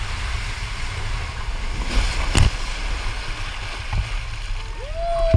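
Water rushing down a water slide channel under a raft, with a low rumble and wind on the microphone. One sharp knock about two and a half seconds in.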